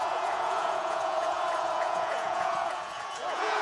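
Football crowd cheering in the stands, a steady wash of noise that eases off about three seconds in.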